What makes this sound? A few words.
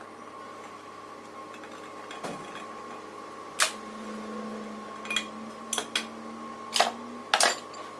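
hand tools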